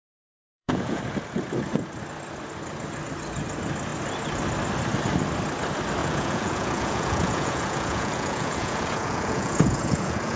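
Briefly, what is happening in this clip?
Cabin noise of a moving car: engine and tyre rumble on the road.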